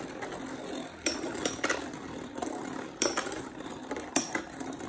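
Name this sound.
spinning top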